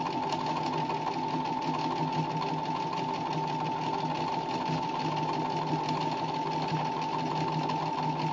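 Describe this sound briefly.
Sewing machine stitching continuously at a steady speed in free-motion embroidery, a steady motor hum over rapid, even needle strokes.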